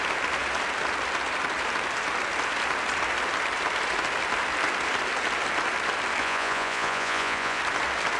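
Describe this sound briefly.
Concert audience applauding steadily, a dense, unbroken clapping that keeps an even level throughout.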